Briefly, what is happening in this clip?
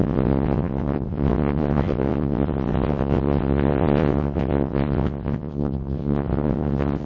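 Strong wind blowing over the camera microphone, a steady low rumble that swells in gusts.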